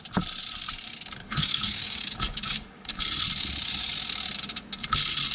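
Plastic Minion Happy Meal toy spinning its hula hoop as the top of its head is pressed down: a continuous plastic whirring rattle, broken by a few short pauses.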